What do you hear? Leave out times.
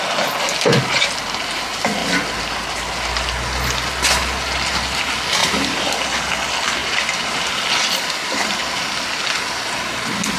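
Mushrooms and their soaking liquid cooking in a cast-iron skillet over a wood-fired rocket stove, with a faint steady sizzle, stirred with a wooden spatula. There are occasional scrapes and knocks of the spatula against the pan.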